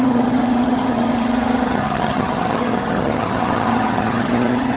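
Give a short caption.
Homebuilt DeLorean hovercraft's engine and ducted fan running steadily with a loud, even hum.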